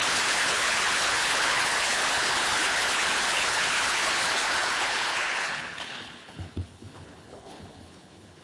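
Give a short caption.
Audience applauding steadily.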